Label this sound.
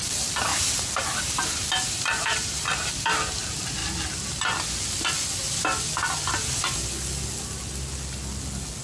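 frying pan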